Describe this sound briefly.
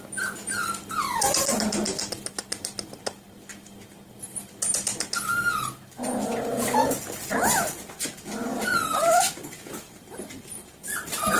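A litter of Cirneco dell'Etna puppies at play.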